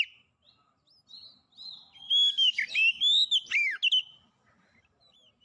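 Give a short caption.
Oriental magpie-robin (kacer) singing.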